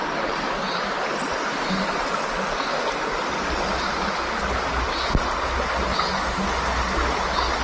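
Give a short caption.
River water flowing steadily over a shallow stony run.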